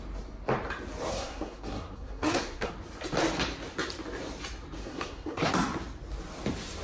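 Cardboard box being handled and opened: a string of knocks, scrapes and rustles as the box is moved about and its flaps are worked open.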